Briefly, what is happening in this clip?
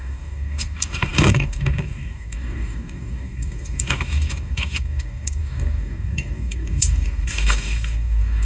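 Small plastic and metal parts clicking and rattling as the gears of a Hornby APT model locomotive's motor bogie are fitted back together by hand.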